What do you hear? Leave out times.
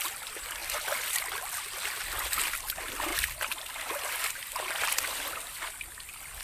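Shallow muddy pond water splashing irregularly as people wade through it and push a hand scoop net through it, many small splashes one after another.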